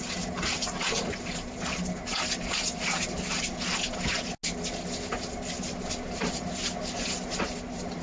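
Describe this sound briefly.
Hand mixing raw beef chunks with spices in an enamel bowl: irregular soft squishing and short clicks. A faint steady hum runs underneath.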